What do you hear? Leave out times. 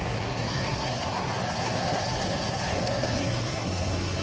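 Class 47 diesel locomotive's Sulzer twin-bank V12 engine pulling a train away under power, heard from an open carriage window, with a steady engine note and a high whine that rises in pitch as the train gathers speed.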